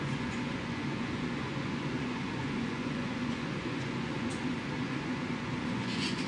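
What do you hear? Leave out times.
Knife and cutting-board knocks and clicks as an artichoke is trimmed and its leaves pulled off, about a dozen short sharp sounds spread irregularly. Under them runs a steady low hum.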